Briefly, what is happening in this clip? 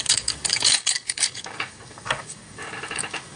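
Hard plastic toy parts clicking and clattering as a gun accessory is pressed into a Construct-Bots Megatron figure's hand.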